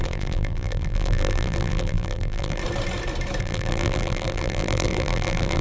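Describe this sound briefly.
Household sewing machine running steadily as it stitches a seam through blouse fabric.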